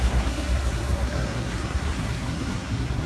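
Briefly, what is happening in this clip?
City bus running, heard from inside the moving bus, its engine loud and low.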